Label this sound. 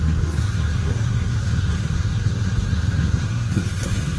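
engine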